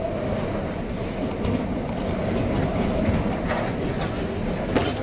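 Hurricane wind and driving rain: a loud, steady rush, with a faint whistle in the first few seconds and a sharp knock near the end.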